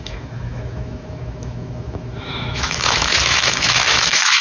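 Strip of small plastic diamond-painting drill bags crinkling as it is handled, with a brief crinkle at the start, a near-silent pause, then a longer stretch of crinkling from about two and a half seconds in.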